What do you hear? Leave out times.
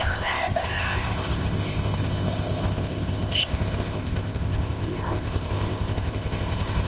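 Auto-rickshaw engine running with a steady low drone as it drives, heard from inside the open passenger compartment.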